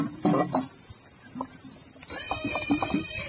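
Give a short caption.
Steady high-pitched hiss of an insect chorus.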